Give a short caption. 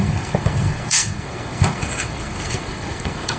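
Handling noise from fitting a white photo-studio umbrella into its light-stand holder: a low rustling rumble.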